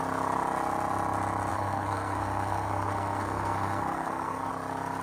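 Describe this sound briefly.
RIX SA-3E oil-less electric scuba compressor running steadily while it builds pressure through its moisture towers and back pressure regulators.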